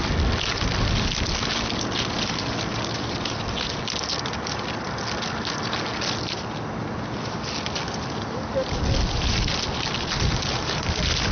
Montreal: Lachine Canal: Atwater bridge - Lachine Canal: Atwater bridge
There's Something under the bridge - An observation, made one evening in late February 2002. I have seen almost distressingly random objects abandoned on the ice under the bridge at other times--baby strollers, a single boot--but the coconut seemed worth noting. The other sound is indicative of the small sounds I hear in the winter along the canal--the wind in plastic bags hanging out of a garbage can or caught in a chain link fence, made soft by the snow and wind.
QC, Canada, February 2002